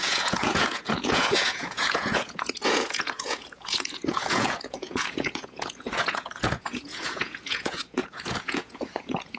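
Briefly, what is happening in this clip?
Close-miked crunching and chewing of breaded fried chicken fingers and crinkle-cut fries, crisp bites and irregular mouth sounds, with longer dense stretches of crunching.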